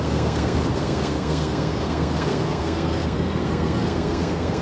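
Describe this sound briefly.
Passenger ferry Dai-18 Wakato Maru's engine running steadily, with propeller wash churning the water as it pulls away from the floating pier.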